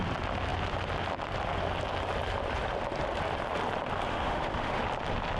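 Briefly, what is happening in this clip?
Pickup truck driving slowly along a dirt and gravel lane: tyres crunching steadily on the gravel over a low engine hum.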